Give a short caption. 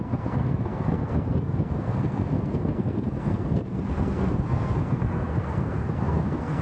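Car driving along a road, recorded from inside a moving vehicle, with steady wind and road rush on the microphone.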